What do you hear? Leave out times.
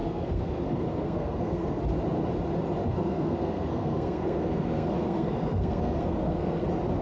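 New York City subway R62A car running along the track: a steady rumble of steel wheels on rail, with a few short knocks from the wheels and rail joints.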